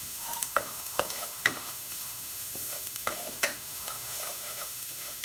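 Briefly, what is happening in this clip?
Minced garlic sizzling in vegetable oil in a stainless steel pot, sautéing to light brown, while a spatula stirs it and clicks and scrapes against the pot's bottom and sides at irregular moments.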